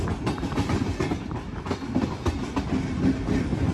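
Sleeper train rolling along at low speed, the wheels of the 1950s stainless-steel P-type sleeper car clattering irregularly over rail joints and pointwork over a steady rumble of running gear.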